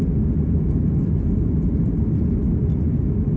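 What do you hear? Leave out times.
Cabin noise of a Boeing 737 MAX 9 taxiing: a steady low rumble from its CFM LEAP-1B engines and rolling gear, heard inside the cabin.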